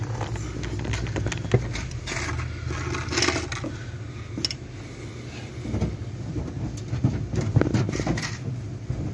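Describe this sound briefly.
Scattered knocks and clicks of work under a truck as the fuel tank is pushed back up into place, over a steady low rumble.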